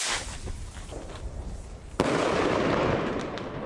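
ABA Phoenix-Flimmer mini salute rocket launching from a bottle with a rushing hiss, then about two seconds in the single sharp bang of its salute charge, which echoes for about a second. A few faint cracks follow.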